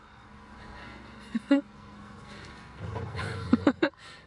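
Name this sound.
dog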